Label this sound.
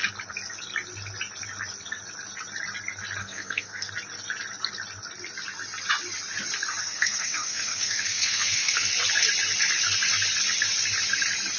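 simmering curry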